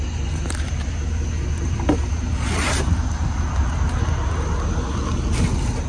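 A lawnmower's mesh grass-catcher bag being carried and lifted: a few brief rustles and knocks of its fabric and metal frame, the loudest about two and a half seconds in, over a steady low rumble and a faint steady high whine.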